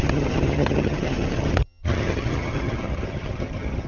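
Motorcycle on the move: the engine runs under a heavy rush of wind on the microphone, with the sound cutting out completely for a split second just before two seconds in.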